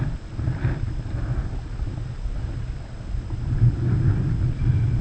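Low, uneven rumble of wind buffeting the camera microphone.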